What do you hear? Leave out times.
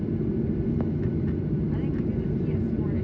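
Steady jet engine and cabin drone inside an airliner taxiing.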